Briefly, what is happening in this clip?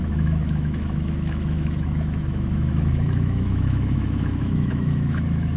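A boat's outboard motor running steadily at slow harling speed.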